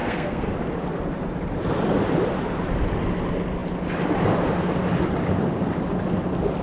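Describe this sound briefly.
Ocean surf washing and foaming over jetty rocks, surging louder several times, with wind buffeting the microphone.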